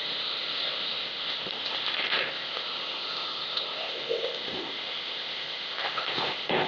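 Sliced onions frying in ghee in a pressure cooker, a steady sizzle, with a wooden spatula clicking and scraping against the pot and a few louder knocks near the end.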